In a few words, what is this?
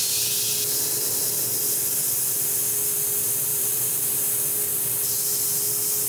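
spray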